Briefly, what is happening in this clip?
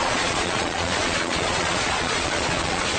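Heavy hail falling, a dense, steady clatter of hailstones.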